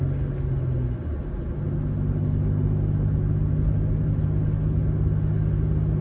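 Gasoline Ford Ranger pickup's engine running while driving, heard from inside the cab. About half a second in, the engine note drops out briefly as the manual gearbox is shifted, then runs steady again.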